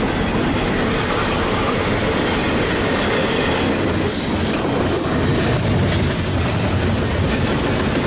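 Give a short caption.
Norfolk Southern intermodal train's double-stack container well cars rolling past: steady rumble and clatter of steel wheels over the rails, with brief high wheel squeals now and then.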